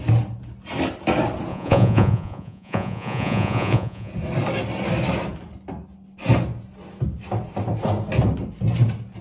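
Okoume plywood bulkhead panel knocking and scraping against the fibreglass hull as it is worked into place, with a longer rubbing scrape in the middle.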